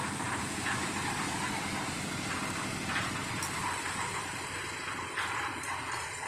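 Concrete mixer machine's engine running steadily with a low, fast pulsing, which eases somewhat about four seconds in.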